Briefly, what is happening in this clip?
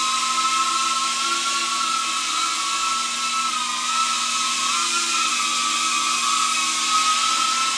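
Tiny whoop micro FPV quadcopter's motors and propellers whining steadily.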